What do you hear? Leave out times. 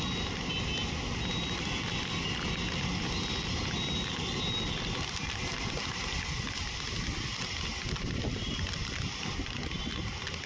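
Rain and wet-road traffic: a steady hiss of rain and tyres on water with vehicle engines running beneath.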